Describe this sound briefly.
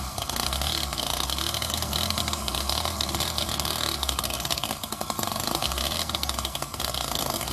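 Miniature OKMO R30 Harley-Davidson Panhead V-twin petrol engine, warm, catching at once on a hand flick of the flywheel and running steadily.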